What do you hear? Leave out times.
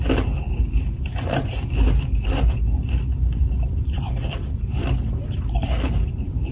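Close-miked biting and chewing of humidifier freezer frost: a fast run of crisp crunches as chunks of the powdery frost slab are bitten off and chewed.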